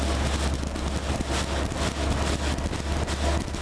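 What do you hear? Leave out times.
Military-style jeep driving, heard from a microphone on its hood: a steady low engine and road rumble with wind buffeting and rattles throughout. A faint high whine comes and goes.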